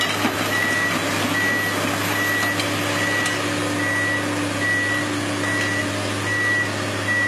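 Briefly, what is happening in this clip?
Komatsu PC210 hydraulic excavator running, its diesel engine steady under the evenly repeating high beep of its travel alarm.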